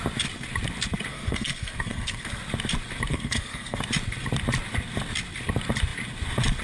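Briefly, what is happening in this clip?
Cross-country skis gliding and scraping in groomed classic tracks.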